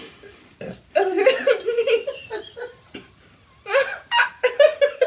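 A long, strained vocal sound about a second in, then a quick run of laughter near the end. Both come from people reacting to eating very hot spicy noodles.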